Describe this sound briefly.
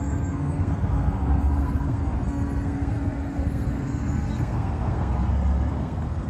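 City street traffic noise: cars and other vehicles running past at an intersection, a continuous rumble.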